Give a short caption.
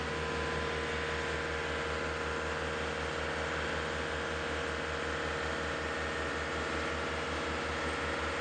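Yanmar DE26 boat's diesel engine running steadily under way, with an even low throb and the rush of water behind the stern.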